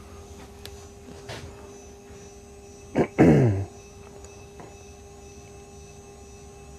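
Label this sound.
stepper motor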